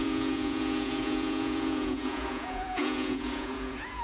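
Union Pacific 4014 "Big Boy" steam locomotive's chime whistle blowing a long blast of several low steady tones sounded together for about two seconds, then a short second blast, each with a rush of steam hiss.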